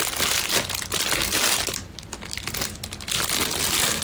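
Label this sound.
packaging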